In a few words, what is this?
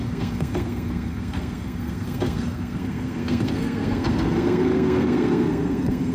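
garbage truck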